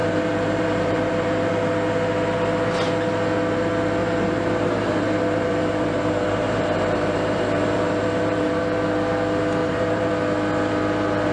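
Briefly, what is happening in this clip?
Liebherr LTM 1750-9.1 mobile crane's diesel engine and hydraulics running at a steady speed, a constant droning hum with a whine on top.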